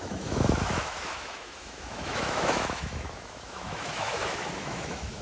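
Small waves breaking and washing up a stony shingle beach, in surges about two seconds apart, with wind buffeting the microphone.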